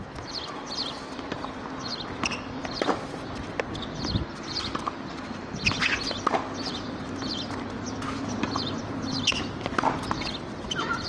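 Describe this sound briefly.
Tennis ball struck by a racket on groundstrokes during a rally.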